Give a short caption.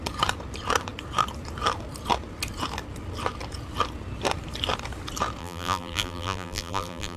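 Slate pencil being bitten and chewed right at the microphone.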